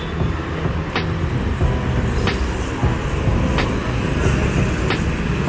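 Steady road traffic: a dense low rumble of cars and motorbikes moving past, with a sharp tick about every second and a half.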